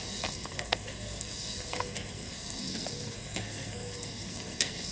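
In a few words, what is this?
cage trap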